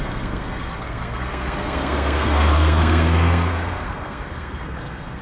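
Low rumble of a passing motor vehicle that swells about one and a half seconds in and fades away a couple of seconds later, over steady background noise.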